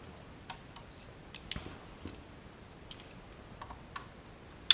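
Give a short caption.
Hands handling a car radio head unit and its wiring loom.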